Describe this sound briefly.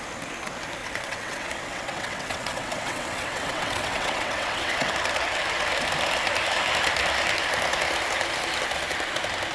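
HO scale model train, a motorized hyrail truck pulling freight cars, rolling along the track with a steady rushing rattle of wheels on rails and fine clicks.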